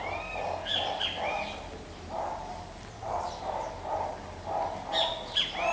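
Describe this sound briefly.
Birds calling.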